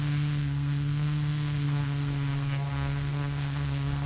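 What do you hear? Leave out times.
Multirotor drone's LD Power MT 4010 475 KV motors spinning 13-inch carbon propellers in steady low flight, a loud even hum with overtones, heard from the camera on the drone itself.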